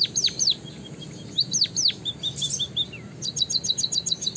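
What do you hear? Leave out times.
White-headed munia singing.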